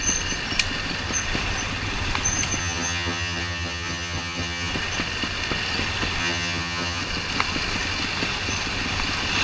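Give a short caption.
Trials motorcycle engine running at low revs on a gravel descent.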